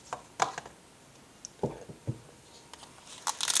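Cardboard knife boxes and pouches being handled: a few light clicks and knocks, two dull thumps around the middle, then a burst of rustling and crinkling near the end.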